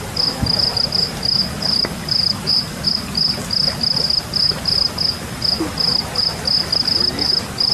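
Insects chirping: a steady, high-pitched pulse repeating about four times a second, over a faint low rumble.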